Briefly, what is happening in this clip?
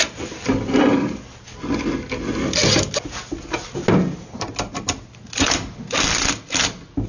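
Screws being driven into an alternator's front housing to hold the bearing retaining plate: a few light metal clicks.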